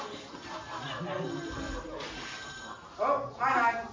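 A telephone ringing twice near the end, two short rings in quick succession.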